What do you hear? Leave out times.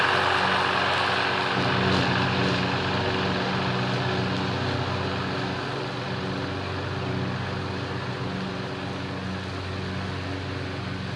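Toro Recycler walk-behind mower's engine running steadily while cutting grass.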